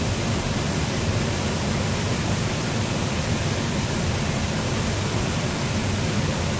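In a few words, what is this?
plating shop machinery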